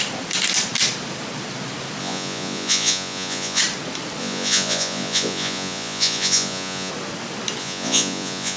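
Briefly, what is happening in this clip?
Small metallic clicks and taps of an American Lock 1106 padlock being reassembled by hand: its brass core and steel shackle going into the aluminium body. There are a few louder rattling scrapes.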